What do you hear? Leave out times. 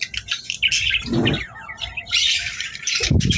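Budgerigars chattering and chirping in a fast, dense warble.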